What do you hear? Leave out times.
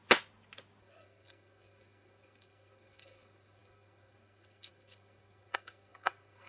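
Steel parts of an A/C compressor clutch tool kit (holding plate, bolts, adapters) clinking and knocking against each other and the plastic case as they are handled: scattered sharp clacks.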